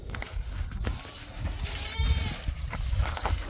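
A goat bleats once, a short wavering call about halfway through, over a low rumble.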